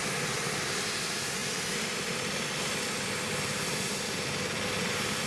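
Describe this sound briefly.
Eurocopter BK 117 twin-turbine helicopter running on the ground with its rotors turning. The turbines whine at a steady pitch over the rush of the rotors, unchanging throughout.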